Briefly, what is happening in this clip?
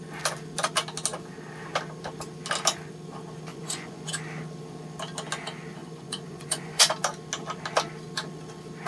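Irregular light metallic clicks and clinks as a steel switch plate and its fittings are handled and fitted onto a cast-iron drill press head, over a faint steady hum.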